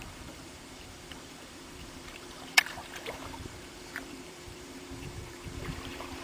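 Wind buffeting the microphone with faint water sounds, over a steady low hum. A single sharp click about two and a half seconds in.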